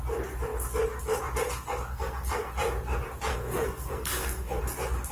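A dog panting softly and steadily, about three to four breaths a second.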